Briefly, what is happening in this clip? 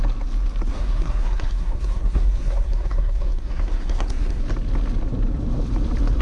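Wind buffeting the microphone of a camera riding along on a mountain bike, a steady loud rumble, mixed with the crunch of tyres rolling over a gravel forest track and frequent small clicks and rattles from the bike.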